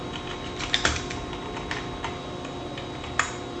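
Keys being typed on a computer keyboard: a scattered run of irregular clicks, a few of them sharper, about a second in and near the end.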